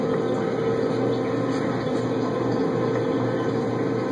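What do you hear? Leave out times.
1998 Vantage V12 heavy-duty engine lathe running with its spindle turning: a steady mechanical hum from the headstock drive, with a steady mid-pitched whine over it.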